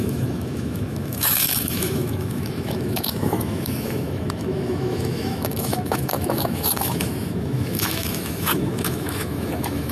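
German Shepherd eating raw chicken feet: irregular crunches and cracks as it bites into the bones, the loudest burst about one and a half seconds in.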